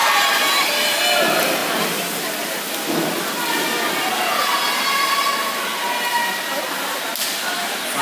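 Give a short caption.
Spectators yelling and cheering for swimmers in a race, high-pitched drawn-out shouts over a constant wash of crowd noise and water, echoing in an indoor pool hall.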